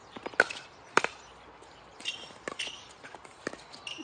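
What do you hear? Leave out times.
Pickleball paddles striking a plastic pickleball during a fast rally: a string of sharp pops at irregular intervals.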